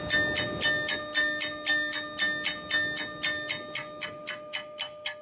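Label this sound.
ticking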